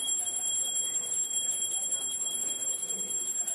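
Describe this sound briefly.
Brass hand bell rung rapidly and without pause, giving a steady high ringing, as is done while the aarti lamp is waved before the deity.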